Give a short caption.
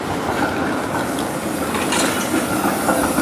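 Train moving through a railway station, its running noise growing louder.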